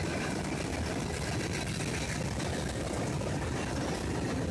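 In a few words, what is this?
freight train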